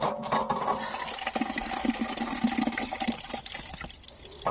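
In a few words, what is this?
water fountain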